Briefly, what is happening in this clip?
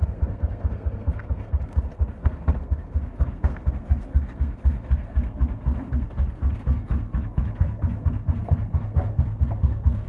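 Lanz Bulldog tractor's single-cylinder two-stroke hot-bulb engine running under way, its exhaust beating in an even rhythm.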